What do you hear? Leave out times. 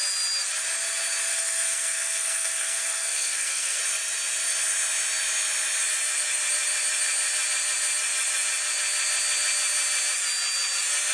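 Electric drill running steadily with a motor whine as its bit drills out a rivet in a diecast toy tractor.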